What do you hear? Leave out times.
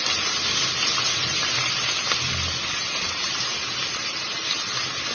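Chopped onions sizzling in hot oil in a nonstick kadai: a steady frying hiss with small crackles.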